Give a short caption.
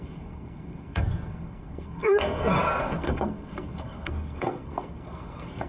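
Hands and a wrench working on hydraulic hose fittings at a truck's valve block: a string of sharp, separate clicks and knocks.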